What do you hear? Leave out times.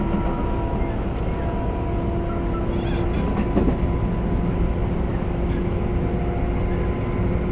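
Tobu 10030 series electric commuter train running, heard inside the car.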